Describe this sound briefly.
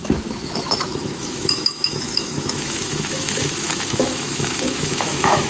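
Potato fries sizzling steadily in hot peanut oil.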